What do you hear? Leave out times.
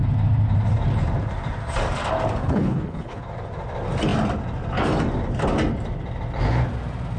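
Diesel semi-truck engine running.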